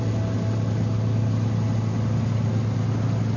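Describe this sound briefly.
Inboard diesel engine of a wooden abra water taxi running at a steady cruising speed, a constant low drone.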